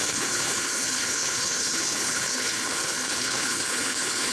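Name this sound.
welding arc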